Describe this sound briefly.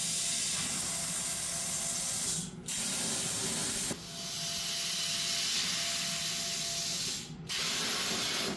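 Powermax 65 plasma cutter on a CNC table cutting the steel of a saw blade.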